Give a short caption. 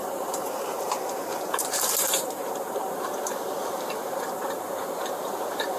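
Takeout food packaging being handled.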